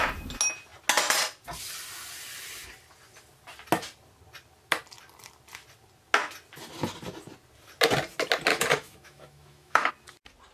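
Clinks and knocks of a glass and utensils against the stainless steel mixing bowl of a Thermomix kitchen machine, scattered singly and in small clusters, with a couple of seconds of hiss early on as dough ingredients go in.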